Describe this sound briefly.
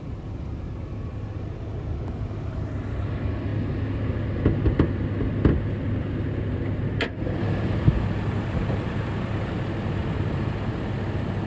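Nissan Leopard's 3.0-litre twin-cam turbocharged V6 idling steadily.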